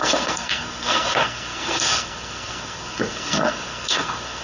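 A few light knocks and scrapes, about a second apart: wooden dovetail drawer boards being set on the bench and a brush picked out of a plastic tub.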